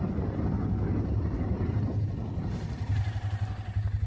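Off-road utility vehicle's engine idling steadily, left running so it won't stall with a weak battery.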